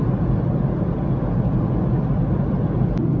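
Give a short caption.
Steady in-flight cabin noise of a Boeing 737-800 heard from an economy seat: an even rush of airflow and engine noise.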